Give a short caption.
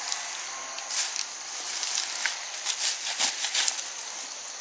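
Leafy undergrowth rustling and stems crackling as plants are pulled up by gloved hands, in irregular bursts of small snaps. A steady high insect drone runs behind.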